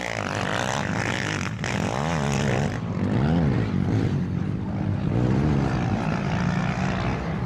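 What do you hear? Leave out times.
Racing quad ATV engine revving hard as it climbs a dirt hill-climb track.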